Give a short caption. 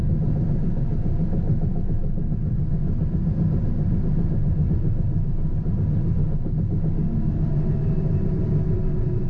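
Caterpillar 973C track loader's diesel engine running steadily while the machine works, heard from inside the cab, with a faint wavering whine over the low drone.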